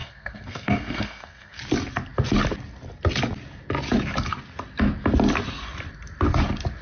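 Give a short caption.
Wooden spoon knocking against the sides of a plastic jug while tossing seasoned raw chicken pieces.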